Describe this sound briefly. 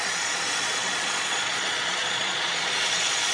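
LIAT turboprop airliner's engines running as it taxis.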